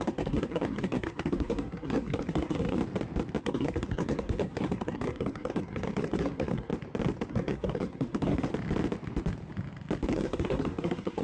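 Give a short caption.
Aerial fireworks barrage: a dense, rapid stream of shells bursting and crackling.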